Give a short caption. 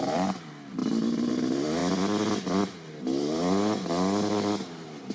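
Suzuki LT500R Quadzilla's 500cc two-stroke single through an FMF Fatty pipe and Powercore silencer.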